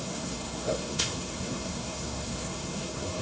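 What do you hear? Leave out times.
Jackfruit masala sizzling in oil in a stainless steel pan.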